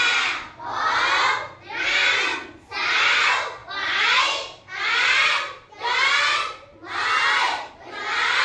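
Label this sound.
children chorus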